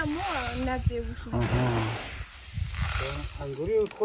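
Women's voices talking over a hissing rustle of wheat grain being shovelled and tossed onto a heap for winnowing.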